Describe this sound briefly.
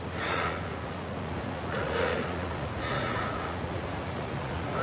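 Slow, heavy human breathing, faint and close.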